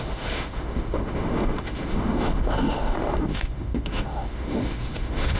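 Scattered rustling, footsteps and knocks of a small fishing boat and its gear being handled as it is launched, with one sharp click about three and a half seconds in.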